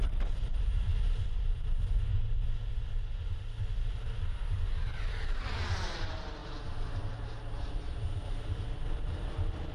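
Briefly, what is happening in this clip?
Xicoy 132 model jet turbine running as the RC F-35A rolls out and taxis on the runway: a deep steady rush with a thin high whine on top.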